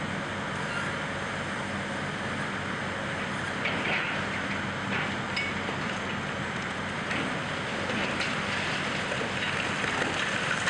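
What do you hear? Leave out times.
High-reach demolition excavator's diesel engine running steadily while its attachment breaks into the concrete floors.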